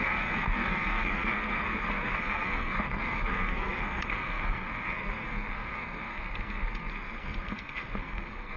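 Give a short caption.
Mountain bike tyres rolling on a wet dirt-and-gravel track, with wind rushing over the microphone and occasional rattles and clicks from the bike.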